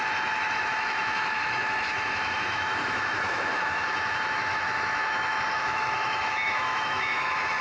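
HO-scale model train running along the track, heard up close from a camera riding on it: a steady rolling rush of wheels on rail with a constant whine from the drive. Faint short tones repeat near the end.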